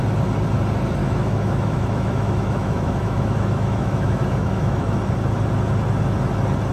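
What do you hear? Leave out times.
Freightliner Columbia truck's Detroit Series 60 six-cylinder diesel running steadily, driving the hydraulics of a HIAB 322E knuckleboom crane as the boom is folded in.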